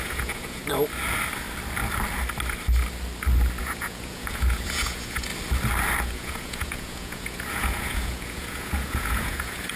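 Irregular low thumps and rustling on a helmet-mounted camera's microphone as the wearer moves about.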